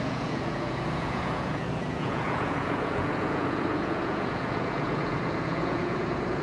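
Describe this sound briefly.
Vehicle engines running at a roadside.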